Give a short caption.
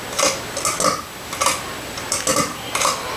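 52-inch Hunter Fremont ceiling fan running, a steady low hum under irregular light clicks and taps.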